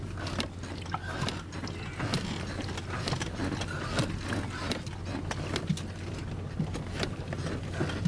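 A four-wheel-drive vehicle heard from inside its cabin: the engine drones steadily while the cab rattles and knocks irregularly as it bounces over a rough, bumpy dirt track.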